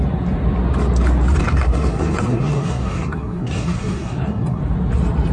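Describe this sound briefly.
Close-up chewing and mouth sounds of a person eating, with small clicks.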